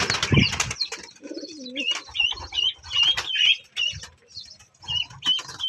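Aviary birds' wings flapping loudly in the first second. A low coo follows, then a run of short, high chirps at about three a second, pausing briefly and starting again near the end.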